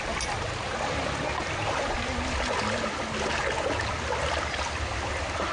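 Shallow river running and babbling over rocks, with a few small splashes as someone moves in the water.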